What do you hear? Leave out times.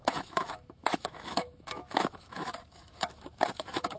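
Tunneling shovel blade being pushed into and twisted through packed clay with some gravel under a sidewalk.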